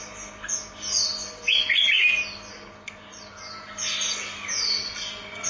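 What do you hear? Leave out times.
Small songbirds chirping and twittering in a dense, continuous run of short high calls.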